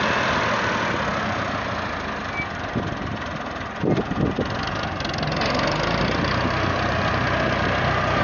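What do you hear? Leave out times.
Massey Ferguson 265 tractor's diesel engine running as it drags a sand-levelling blade across the field.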